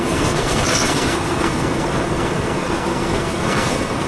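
Cabin noise inside a moving NABI 416.15 transit bus: a steady rumble of its Cummins ISL9 diesel engine and road noise, with a single sharp knock about a second in.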